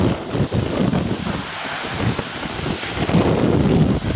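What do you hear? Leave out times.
Heavy storm surf breaking and washing over coastal rocks, with strong wind buffeting the microphone. The rushing noise swells and falls in several surges.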